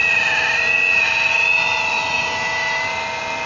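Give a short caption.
RC model excavator's electric motors whining steadily.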